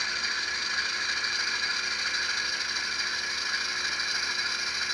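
LokSound Select Micro sound decoder in an N-scale EMD E8B model playing a steady diesel engine sound through the model's small speaker, mixed with the whir of the locomotive's motor and gears as it creeps along at a low speed step.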